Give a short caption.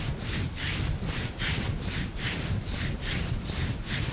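A hand rubbing and massaging the back of the neck, heard close up on a clip-on microphone at the collar.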